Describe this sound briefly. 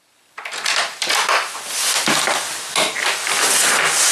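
Metal hand tools and parts clattering and clinking as they are handled.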